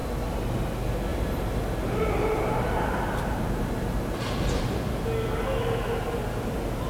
"Evening with voices and radio in background in the time of COVID19" Soundscape
Chapter LXXVI of Ascolto il tuo cuore, città. I listen to your heart, city
Thursday May 14th 2020. Fixed position on an internal terrace at San Salvario district Turin, sixty five days after (but day eleven of Phase II) emergency disposition due to the epidemic of COVID19.
Start at 10:50 p.m. end at 11:40 p.m. duration of recording 50’00”